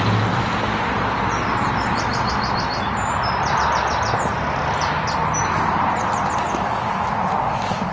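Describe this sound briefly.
Road traffic.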